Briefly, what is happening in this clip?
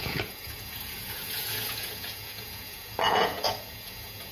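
Metal spoon clinking and scraping against a glass bowl as hot soup is stirred and eaten.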